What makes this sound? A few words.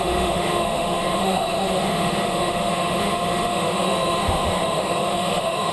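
drone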